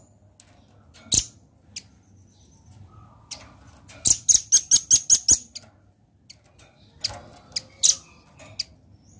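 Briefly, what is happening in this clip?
Velvet-fronted nuthatch calling.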